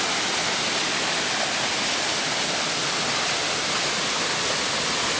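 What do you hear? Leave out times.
Mountain stream cascading over boulders: a steady, unbroken rush of water.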